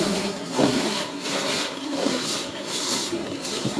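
Automatic car wash heard from inside the car: the spinning cloth brushes and water spray sweep against the window in rhythmic swishes.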